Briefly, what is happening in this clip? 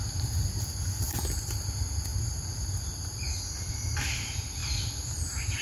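Outdoor ambience: insects droning steadily at a high pitch over a low rumble.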